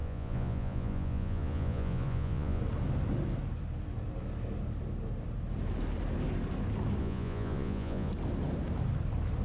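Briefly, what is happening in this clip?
Heavy tunnel-construction machinery running steadily: a low droning hum under a dense hiss.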